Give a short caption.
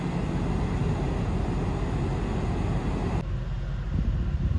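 Steady low rumble of a large ferry's machinery heard on its open deck, with wind on the microphone.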